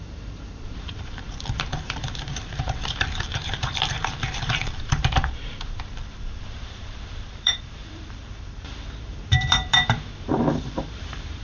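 Wire whisk beating creamed butter, sugar and egg yolk in a glass bowl: a dense run of light clicks as the wires tap the glass, stopping about five and a half seconds in. A few sharp clinks and knocks of utensil on glass follow near the end.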